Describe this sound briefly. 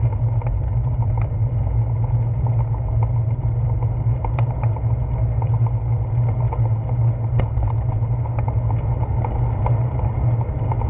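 Wind and road rumble on a handlebar-mounted camera as a bicycle rolls along, a steady low rush.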